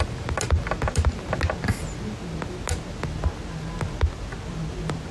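Irregular light taps and clicks of fingers on the smartphone he is streaming from, close to its microphone, with the sharpest tap about three seconds in.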